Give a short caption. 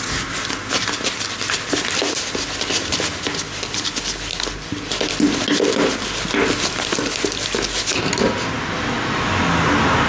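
Cake batter being shaken inside a lidded Kaiser Shake & Bake baking pan: irregular knocking and sloshing.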